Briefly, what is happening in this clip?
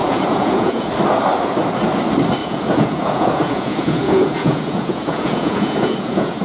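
Keihan 2200 series out-of-service train passing through the station without stopping, its wheels clattering rhythmically over the rail joints.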